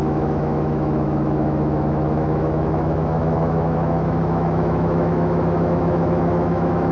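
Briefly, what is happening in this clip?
Airboat's engine and propeller running steadily under way, a loud, even drone that holds one pitch.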